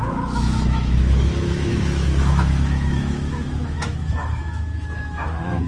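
A low, steady droning rumble that fades out about one and a half seconds in, followed by a few sharp clicks from handling a clear plastic RAM package.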